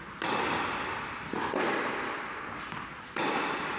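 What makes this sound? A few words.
tennis racket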